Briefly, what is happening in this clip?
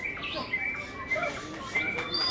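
White-rumped shamas singing, several at once: a dense, unbroken stream of rapid, varied whistles and sharp chattering notes.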